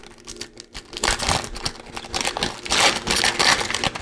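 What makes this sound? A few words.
card pack wrapper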